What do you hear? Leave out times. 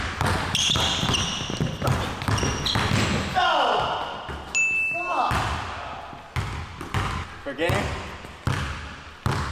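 A basketball bouncing and being shot on a hardwood gym floor during a one-on-one game, the hits echoing in the large hall.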